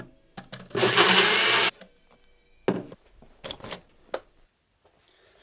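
Single-serve blender running in one short burst of about a second. Short knocks and clicks of the plastic cup on the motor base come just before and after it.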